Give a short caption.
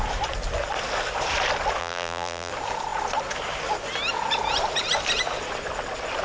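Waterhole ambience with birds calling.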